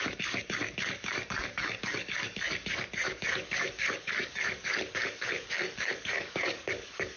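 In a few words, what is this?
fork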